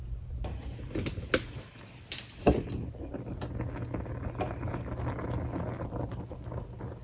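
Pot of mung beans at a rolling boil, bubbling and crackling in the open pot over a low steady hum. In the first few seconds there are a few light knocks and one sharp clink.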